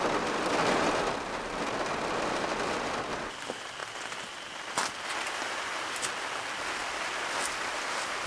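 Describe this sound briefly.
Steady rain falling and pattering on the camper van's rear window glass, with a few sharp ticks.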